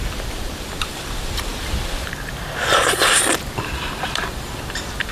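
A person peeling and biting into a small orange wild fruit, with scattered sharp clicks and a short burst of crunching about three seconds in.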